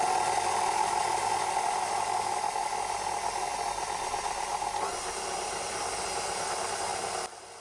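Stand mixer running with its flat beater turning dry flour: a steady motor whir that cuts off suddenly near the end.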